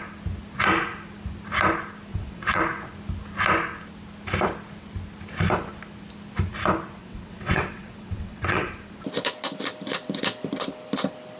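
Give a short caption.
Chef's knife chopping vegetables on a wooden cutting board.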